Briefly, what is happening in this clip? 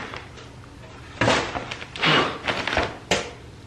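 Clear plastic sheeting and cardboard crinkling and rustling as they are handled, in a few short bursts.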